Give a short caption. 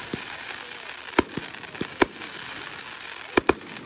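Aerial fireworks bursting: about a dozen sharp bangs at uneven intervals, some in quick pairs, over a steady background hiss.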